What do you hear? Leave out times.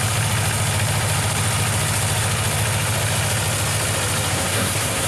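Tractor engine running steadily as it pulls a LANZ reaper-binder cutting grain. A steady low engine hum sits under an even hiss from the binder's working parts.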